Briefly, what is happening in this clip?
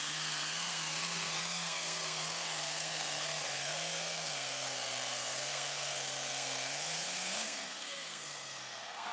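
Super Farm class diesel pulling tractor under full load on a pull.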